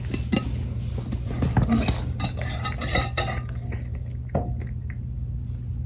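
Cat chewing dried sardines, a quick run of small crunches and clicks for about three seconds, then a single click near the end.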